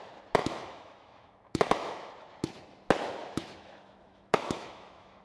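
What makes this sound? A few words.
firework cake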